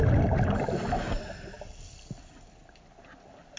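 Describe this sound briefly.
Underwater.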